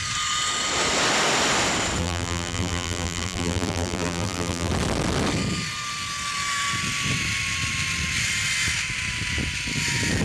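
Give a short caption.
Zip-line trolley pulleys running fast along the steel cable with a thin, high whine, over a steady rush of wind on the microphone.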